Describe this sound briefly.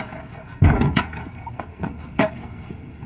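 Paddle tennis rally on a concrete driveway.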